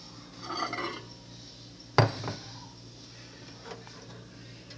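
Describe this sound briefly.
Microwave oven's running hum cutting off.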